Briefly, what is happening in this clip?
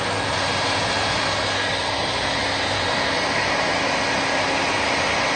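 Handheld hair dryer blowing steadily: a constant rush of air over a low motor hum, the rush shifting briefly now and then as the dryer is moved around the head.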